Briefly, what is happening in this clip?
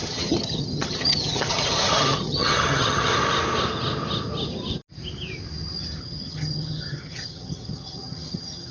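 Outdoor ambience: scattered short bird chirps over a low steady background rumble and a thin steady high whine.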